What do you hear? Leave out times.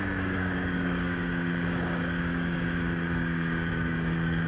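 Ultralight aerotrike engine and propeller running at low power during the landing rollout, with wind rushing past the microphone.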